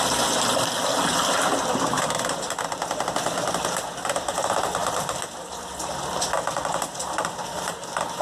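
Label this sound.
washing machine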